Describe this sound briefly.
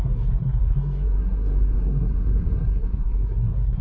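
Nissan NV200's 1.5 dCi four-cylinder diesel engine and road noise while driving, a steady low drone.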